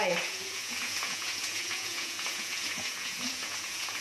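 Chopped onions dropped into hot oil in a kadai: a brief louder burst right at the start as they land, then steady sizzling and frying.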